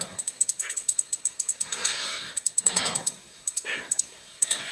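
Computer mouse button clicked rapidly over and over, in quick runs of faint clicks, as the date picker's month arrow is clicked to scroll back through the calendar.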